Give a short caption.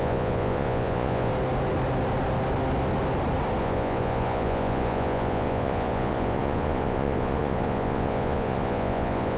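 Formula 1600 race car engine running hard at high revs over a steady rushing noise.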